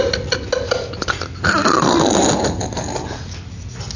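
Small folded slip of paper crinkling as it is unfolded by hand, giving a quick run of crisp clicks in the first second. About two seconds in, a man makes a drawn-out vocal sound that falls and fades.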